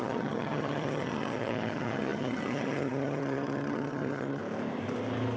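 Several classic racing motorcycle engines running hard at once, their overlapping notes wavering up and down in pitch as the bikes rev and shift.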